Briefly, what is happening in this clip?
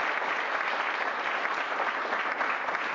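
Audience applauding steadily and loudly at the close of a reading.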